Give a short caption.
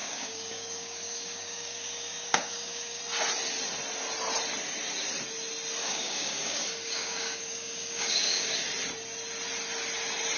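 Numatic Henry cylinder vacuum cleaner running with a steady motor whine and rushing air, its wand nozzle worked over sofa upholstery. Occasional sharp knocks and short swells in loudness come as the nozzle moves against the fabric.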